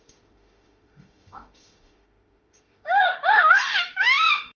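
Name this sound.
cry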